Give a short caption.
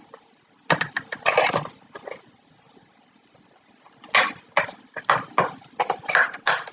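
Irregular clicks, taps and knocks of small hard parts of a model motorcycle engine kit being worked with a small screwdriver and handled.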